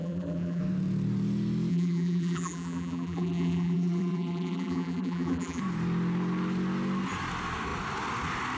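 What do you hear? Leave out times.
Porsche 911 Carrera flat-six revving up and down hard through tight corners, with tyres squealing.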